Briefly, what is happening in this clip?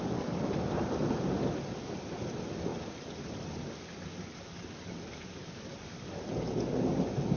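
Thunder rolling over steady rain.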